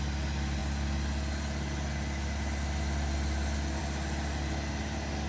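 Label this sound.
ice resurfacer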